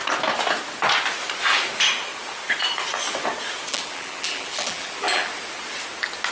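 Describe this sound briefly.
Baby squirrel's claws scratching and clicking on a wooden floor in quick, irregular flurries as it play-wrestles with a person's hand.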